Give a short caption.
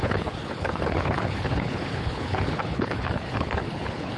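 Two motorcycles riding along, their engines running under heavy wind buffeting on the microphone of a moving camera.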